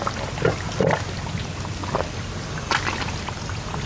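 Thick wet mud squelching and sucking as hands dig into it: a few short, separate squelches, the loudest about a second in.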